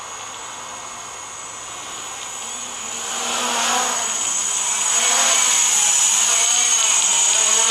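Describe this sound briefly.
Quadcopter's electric motors and propellers running: a steady high whine and buzz whose pitch wavers as the throttle changes.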